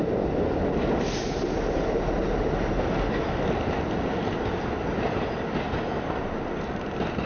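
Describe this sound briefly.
New York City Subway train of R46 cars rolling past along the platform, steel wheels clattering over the rail joints with some wheel squeal.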